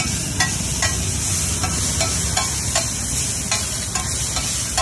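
Chicken pieces, sliced onions and capsicum sizzling with a steady hiss on a large flat metal griddle. A metal spatula stirs and scrapes through them, clicking against the plate again and again.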